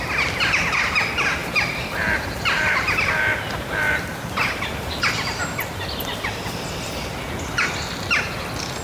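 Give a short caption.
Corvids cawing at dawn over faint birdsong.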